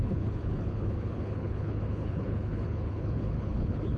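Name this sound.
wind noise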